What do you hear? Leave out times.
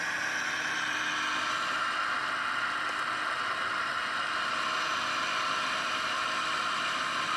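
Liebherr 960 SME radio-controlled model excavator running with a steady mechanical whir.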